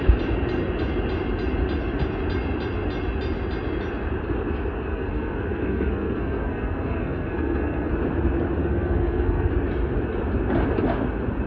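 Long Island Rail Road M7 electric multiple-unit train pulling away, its running noise a steady rumble as it recedes. A rapid high ticking, about three ticks a second, stops about three and a half seconds in.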